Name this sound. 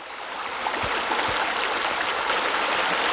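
waterfall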